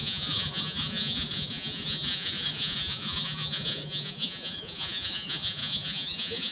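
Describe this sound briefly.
Dense, continuous chirping of many small birds, with repeated short high downward-sliding calls.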